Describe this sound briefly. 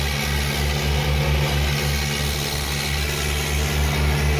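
Tractor diesel engines running hard under load as an Eicher 557 and a Swaraj 855 pull against each other in a tug-of-war.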